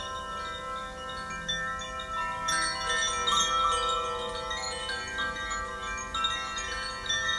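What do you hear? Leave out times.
Wind chimes ringing, many overlapping tones that sustain and blend into one another.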